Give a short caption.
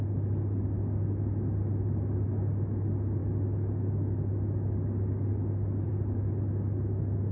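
Steady drone inside a passenger plane's cabin in flight: engine and airflow noise with a strong low hum that never changes.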